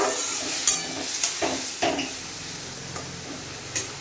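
Metal spatula scraping and knocking against an aluminium kadai, about four strokes in the first two seconds, over a steady sizzle of potatoes and ground spices frying in oil with a little water. The masala is being sautéed until it thickens, and the sizzle carries on alone after the stirring stops, with one light tap near the end.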